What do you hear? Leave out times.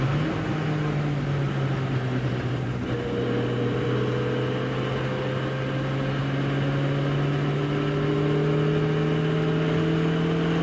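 Austin-Healey Sprite's tuned 1275cc four-cylinder engine, fitted with a large-bore exhaust, running hard under load, heard from inside the cabin over a steady hiss.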